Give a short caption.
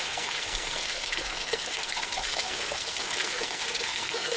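Small forest creek trickling and splashing as it spills over a low drop beneath a fallen log. A steady babble of running water, flecked with many small drips and splashes.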